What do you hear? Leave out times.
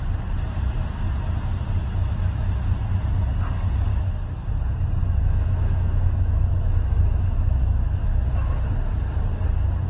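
Steady low engine rumble from a large ship passing through the harbour.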